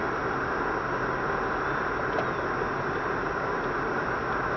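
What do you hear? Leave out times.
Steady road and engine noise of a car driving at speed, heard from inside the cabin through the dashcam.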